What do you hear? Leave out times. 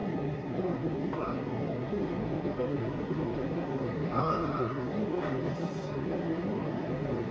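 Excimer laser running during PTK corneal surgery.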